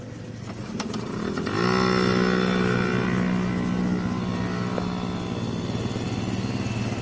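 A four-wheeler (ATV) engine running close by, rising in pitch and getting louder about one and a half seconds in as it is throttled up, then holding a steady pitch as the quad rides past.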